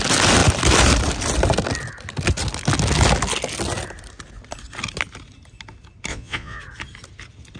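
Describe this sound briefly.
Scissors cutting the packing tape on cardboard toy boxes, with the cardboard being torn and scraped open in scratchy bursts.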